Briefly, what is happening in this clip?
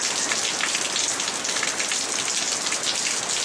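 Steady rain: a dense, even hiss strongest in the high range, dotted with many fine ticks of falling drops.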